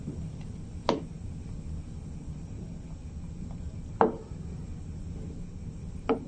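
Wooden spatula knocking three times against a pan of boiling milk and vermicelli while stirring, over a steady low background noise.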